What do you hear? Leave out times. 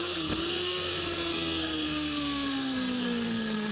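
Kawasaki ZX-10R inline-four sportbike engine heard from on board at racing speed.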